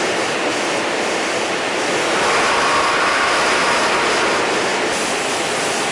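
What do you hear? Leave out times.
Loud, steady rushing hum of a cathode-ray-tube factory hall, from air handling and running production machinery.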